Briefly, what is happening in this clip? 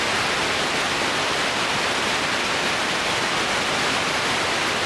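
Steady cockpit noise of a Tecnam P92 Eaglet light aircraft rolling out on the runway after landing, heard as an even hiss with no distinct engine note.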